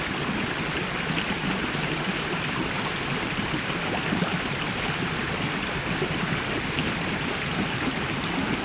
Mizarai, Lithuania, little river flows into Nemunas
some little river running into the biggest lithuanian river Nemunas